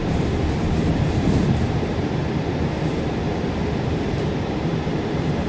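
Steady low rumble of a bus driving along, its engine and running gear heard from inside the cabin.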